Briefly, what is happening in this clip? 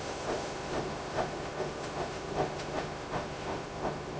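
Steam locomotive pulling a train away.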